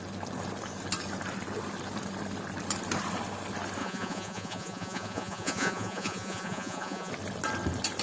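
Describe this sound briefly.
Chicken and potato curry simmering in a kadai with a steady low bubbling hiss, while a spatula stirs it. The spatula gives occasional sharp clinks and scrapes against the metal pan.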